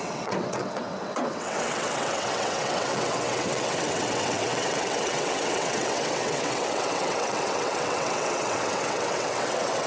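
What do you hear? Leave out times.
2007 Chevy Colorado's engine idling smoothly.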